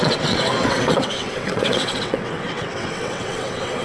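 Radio-controlled monster trucks racing on a dirt track: motors whining and tyres working the loose dirt, with two sharp knocks about a second in.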